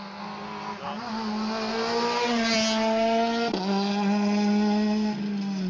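Rally car engine held at high revs as the car approaches along the stage, growing louder. About three and a half seconds in it breaks off abruptly and another high-revving engine note takes over.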